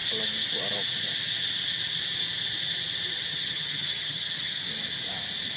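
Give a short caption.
A steady, high-pitched chorus of insects shrilling in the trees.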